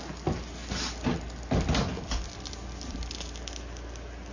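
Metal muffin tin clattering as it is lifted out of the oven and set down on a glass-top stove: a few sharp knocks and scrapes in the first two seconds, the loudest about two seconds in.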